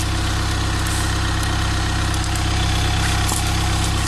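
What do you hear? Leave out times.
A car engine idling steadily.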